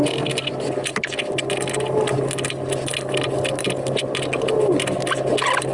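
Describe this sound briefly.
Metal clicks and rattles of a fitting being screwed onto the air compressor tank's outlet and tightened with an adjustable spanner, over a low steady hum.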